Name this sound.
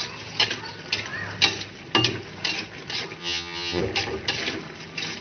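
spatula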